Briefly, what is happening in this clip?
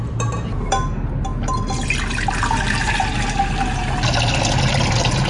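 A few light knocks of eggs set into a small saucepan.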